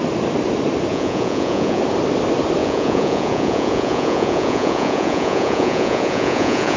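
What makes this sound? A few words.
ocean waves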